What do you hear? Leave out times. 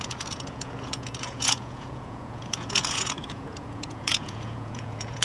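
Irregular metal clinks and short scrapes of climbing carabiners and lanyard gear sliding and clipping along a via ferrata steel cable, with scuffs against the rock.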